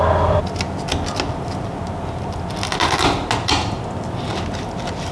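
A kitchen knife cutting raw chicken wings apart at the joint on a plastic cutting board: a few light clicks, then a quick cluster of sharp knocks of the blade on the board about two and a half to three and a half seconds in.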